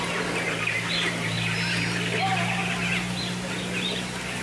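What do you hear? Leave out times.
Small birds chirping and twittering over a steady low hum.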